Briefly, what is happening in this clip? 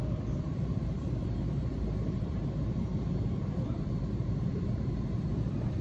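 Washington Metro train running at speed, heard from inside the car: a steady, loud rumble of wheels and running gear.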